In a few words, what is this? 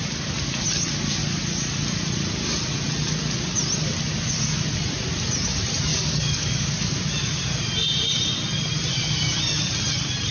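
engine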